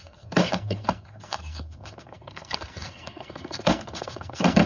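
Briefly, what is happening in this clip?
Handling of a plastic Blu-ray case: irregular clicks, knocks and rustling.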